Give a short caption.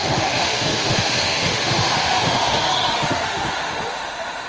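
Passenger train hauled by a ChS4 electric locomotive passing close by.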